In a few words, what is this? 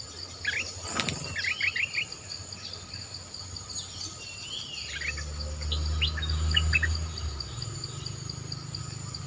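bulbul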